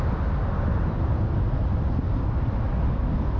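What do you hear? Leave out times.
Car driving along a road: steady engine and tyre rumble, with the road hiss swelling several times.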